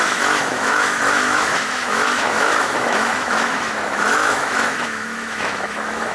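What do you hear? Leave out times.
Can-Am Outlander XXC 1000 ATV's V-twin engine revving up and down under throttle while riding.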